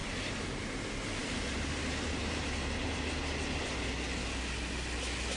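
A car driving on the road, with a steady low engine and road rumble that shifts slightly in level a couple of times.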